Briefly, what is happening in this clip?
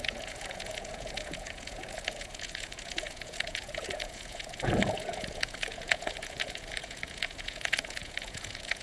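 Underwater ambience heard through a submerged camera.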